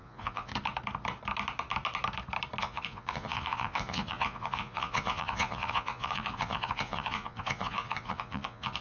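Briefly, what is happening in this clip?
Fast, continuous typing on an Exclusive E8.5 mechanical keyboard with lubed and filmed Gateron Ink Black linear switches, an aluminum plate and SA-profile keycaps: a dense stream of keystrokes with a few short pauses.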